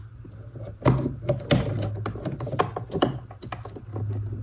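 Scissors snipping and working at electrical tape: a run of sharp, irregular clicks starting about a second in, as the blades struggle to cut through the thick tape.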